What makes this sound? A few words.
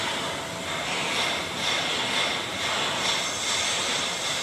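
machinery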